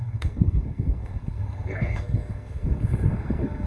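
Wind buffeting the microphone: a gusty, uneven low rumble, with a brief faint high note about halfway through.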